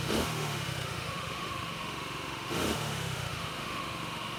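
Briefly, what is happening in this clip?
1964 Honda CT200's small air-cooled single-cylinder four-stroke engine, warm after a test ride, running at idle.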